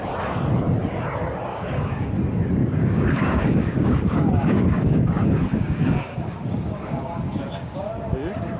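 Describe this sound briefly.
Twin JetCat P200 turbojets of a Cri-Cri microjet in flight.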